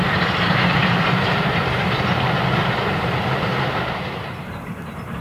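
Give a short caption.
Steam locomotive hauling coaches past, with the train's running noise and rolling wheels growing steadily louder as it approaches.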